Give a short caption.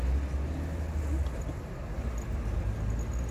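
Car driving.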